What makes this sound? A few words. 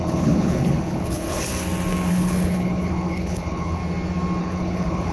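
machine hum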